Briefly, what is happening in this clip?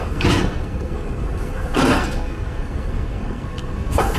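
BART fare gate's swinging doors knocking open and shut as a card is tapped and the rider passes through: three sharp clacks.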